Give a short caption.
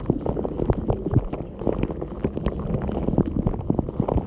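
Dishwasher wash cycle heard from inside the tub: the spray arms throw water over the dishes and walls in a dense, muffled rush, broken by constant irregular splashes as jets strike the camera.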